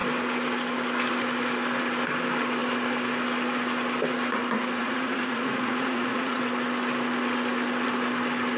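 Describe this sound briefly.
Chicken adobo sizzling and simmering in its sauce in a nonstick wok, with a wooden spatula clicking and scraping against the pan every so often as the pieces are stirred. A steady hum sits under it.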